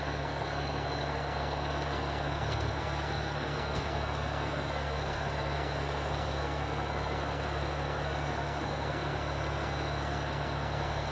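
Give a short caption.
Komatsu D475A crawler bulldozer's large diesel engine running steadily under a steady high whine.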